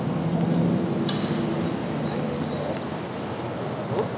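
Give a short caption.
Outdoor ambience: small birds chirping in short repeated calls over a low, steady rumble of city traffic.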